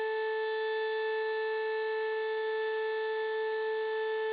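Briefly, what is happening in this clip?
A fire station's alarm siren sounding the call-out for volunteer firefighters.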